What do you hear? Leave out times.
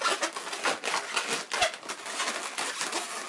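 Latex twisting balloons rubbing and squeaking against each other and against the hands as sections are twisted and pushed into place: a dense, unbroken run of scraping and crackling.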